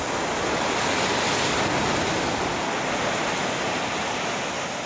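Sea waves breaking and washing up the beach: one swell of surf noise that builds for about two seconds and then slowly fades.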